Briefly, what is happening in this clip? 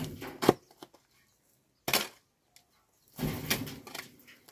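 Hand hoe chopping into stony red soil and scraping it loose. First a run of light clicks and knocks.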